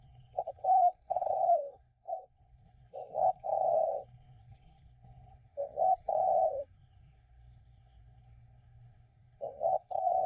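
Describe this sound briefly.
Spotted dove cooing.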